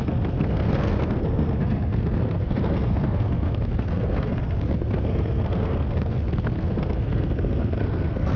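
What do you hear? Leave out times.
KTM 890 Adventure R motorcycle under way: a steady roar of engine and wind buffeting the microphone.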